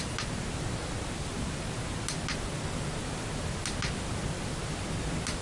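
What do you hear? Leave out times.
Push button of a Magicshine 180-lumen LED bicycle tail light clicking as it is pressed through its light modes.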